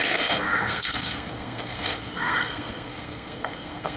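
Hands working a moist ground soya-chunk mixture over a steel bowl and setting a rolled ball on a steel plate: a short scraping rustle at the start, then a few fainter handling sounds.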